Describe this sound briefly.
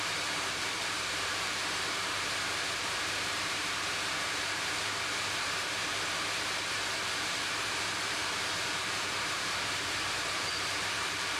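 Large sawmill band saw running, with the log carriage feeding a rain tree (monkey pod) log through the blade.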